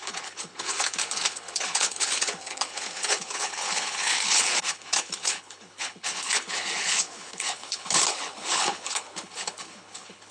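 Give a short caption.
Knife blade slicing and scraping through packing tape on a cardboard box: a rapid, irregular run of crackles, ticks and scratches, with a couple of louder strokes in the later part.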